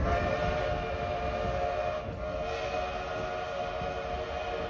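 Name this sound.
steam whistle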